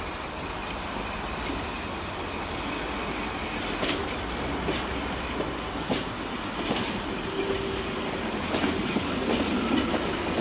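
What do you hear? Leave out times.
Electric railcar T3 of the Trossinger Eisenbahn rolling slowly with the ET 91 glass railcar coupled behind. Its wheels click over rail joints and points amid a steady running rumble and hum.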